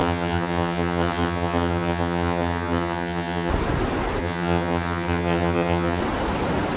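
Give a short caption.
River rapids: whitewater rushing over rocks and shallow ledges, a steady, even rushing noise.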